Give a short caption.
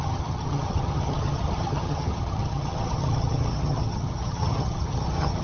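Cessna 172S Skyhawk's four-cylinder Lycoming engine and propeller running at low taxi power, heard from inside the cabin. It is a steady drone whose low end shifts a few times.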